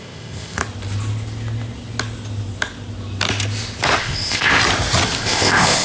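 Paper pages of a booklet turning softly, with a few light clicks. About three seconds in, this gives way to louder rustling and crinkling of packaging being handled, including plastic wrap.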